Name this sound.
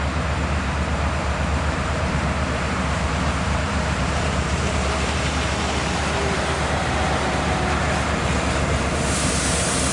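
diesel locomotive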